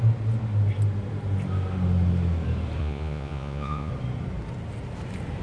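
Low, steady hum of a motor vehicle's engine, shifting pitch slightly and fading out a little past halfway.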